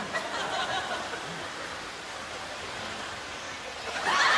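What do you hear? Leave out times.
Studio audience laughter.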